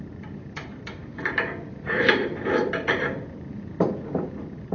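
Metal parts clinking and clicking: a wrench working the nuts off a pump's packing gland, then the gland, nuts and wrench set down on a wooden bench. The clatter is busiest about two to three seconds in, with single clicks before and after.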